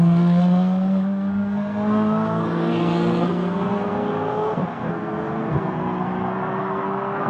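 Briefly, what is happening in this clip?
Several Ferrari supercars accelerating away one after another, their engines rising in pitch through the gears and dropping back at each upshift.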